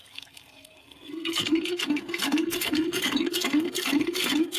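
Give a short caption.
Cast-iron hand pump being primed: water poured into its head slops and gurgles with each stroke of the handle.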